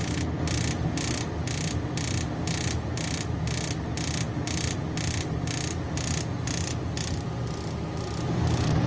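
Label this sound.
furnace igniter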